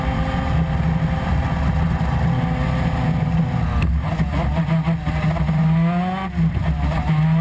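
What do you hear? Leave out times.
A 250 cc two-stroke twin-cylinder superkart engine at racing speed.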